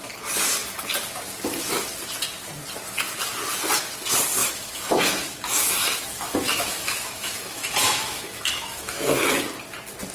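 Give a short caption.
Close-up eating sounds.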